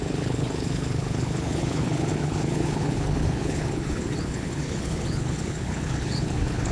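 An engine running steadily with an even low hum, and faint short high chirps over it.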